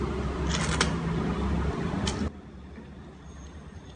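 Ramen noodles being slurped up from chopsticks close to the microphone: a dense, rumbly sucking noise with a few sharp smacks, cutting off suddenly about two and a half seconds in.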